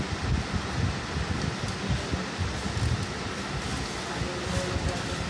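Steady rushing background noise with an uneven low rumble, of the kind a running room fan makes.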